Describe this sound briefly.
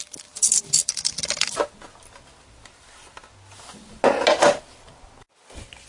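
Plastic pieces of a Tech Deck Pyramid Point fingerboard ramp kit being handled and fitted together on a wooden table: a run of small clicks, rattles and rustling, busy for most of the first two-thirds and sparser after.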